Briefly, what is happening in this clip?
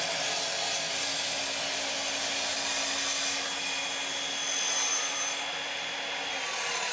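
Evolution 10-inch sliding miter saw running at full speed.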